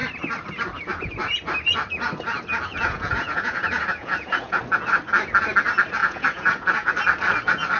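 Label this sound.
duckling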